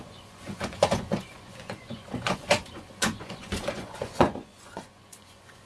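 A string of irregular clicks, knocks and rustles from hands handling the portable radio and a pair of PP9 batteries.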